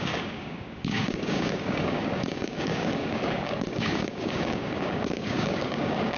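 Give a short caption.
Fireworks display.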